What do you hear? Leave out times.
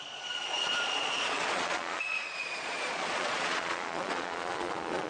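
F-35C Lightning II's single jet engine whining on approach.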